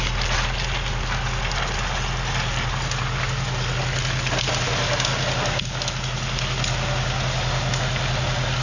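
John Deere 1640 diesel tractor engine running at a steady working speed as it drags a felled cedar tree over snow, with crackling and crunching from the branches and brush along the ground.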